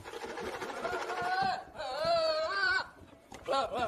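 A young goat bleating: three long, quavering bleats, the second and third louder than the first.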